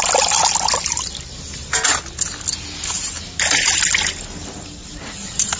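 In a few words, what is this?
water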